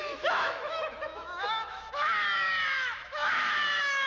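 Young men laughing hard, then long, high-pitched screams that slide slowly down in pitch, one about two seconds in and another near the end.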